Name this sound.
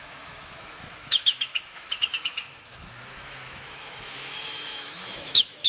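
rally car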